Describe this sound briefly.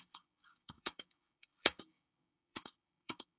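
Typing on a computer keyboard: a run of irregular keystrokes.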